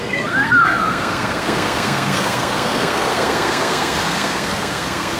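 Small surf washing onto a sandy beach, a steady hiss. About half a second in, a short high call rises in pitch and stands out briefly above it.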